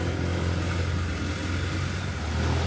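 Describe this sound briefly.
Longtail boat's engine running as the boat travels along the canal.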